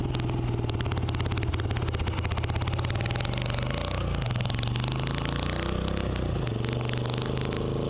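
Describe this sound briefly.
Kawasaki Bayou 250 ATV's single-cylinder four-stroke engine running and revving, its pitch rising and falling as it pulls away.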